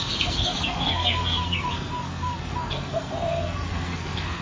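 Small birds calling in the trees: a quick run of high, falling chirps over the first two seconds, with a lower short note repeated about twice a second, over a low steady hum.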